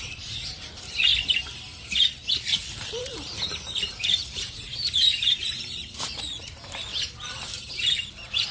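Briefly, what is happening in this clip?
A colony of budgerigars chirping and chattering continuously: many rapid, short, high calls overlapping one another.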